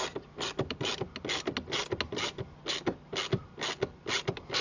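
Hand ratchet with a 10 mm socket being worked back and forth to tighten the door-panel bolt behind the inside door handle. The pawl clicks in quick, even bursts, about four a second.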